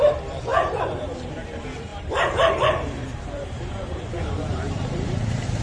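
Street ambience with a steady low rumble and passers-by talking, and a dog barking in short bursts, a few of them close together in the middle.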